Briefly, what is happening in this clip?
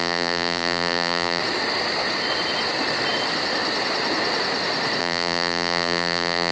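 Steady chirring chorus of insects.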